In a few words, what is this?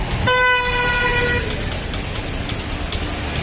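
vehicle horn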